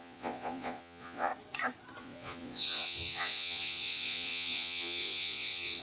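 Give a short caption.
A steel spoon stirring and scraping masala frying in a steel kadai, with scattered clicks over a sizzle.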